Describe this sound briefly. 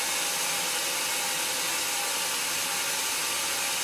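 Band sawmill blade cutting lengthwise through a teak log, a steady sawing whine and hiss.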